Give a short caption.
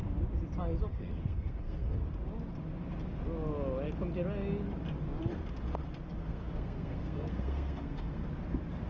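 Narrowboat engine running steadily at low revs, a continuous low hum, as the boat creeps forward.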